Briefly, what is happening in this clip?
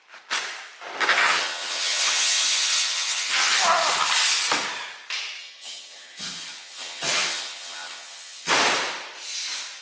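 Cardboard box being slid up and off a packed oven: cardboard scraping over polystyrene packing blocks and plastic wrap.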